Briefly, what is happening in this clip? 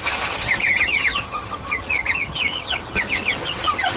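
Chickens clucking in short repeated calls, mixed with knocks and clatter of a bucket and kettle. For a stretch, water is poured into a drinking bowl.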